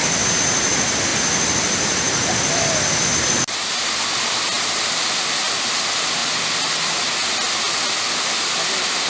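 Steady rushing hiss of water cascading down a tiered rock waterfall, from a cut about three and a half seconds in. Before it, an outdoor hiss with a thin, steady high whine.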